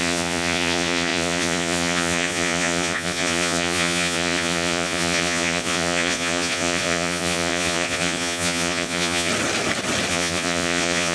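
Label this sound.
rain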